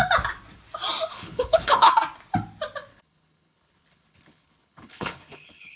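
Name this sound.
cat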